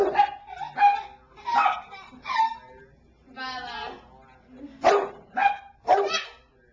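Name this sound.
dog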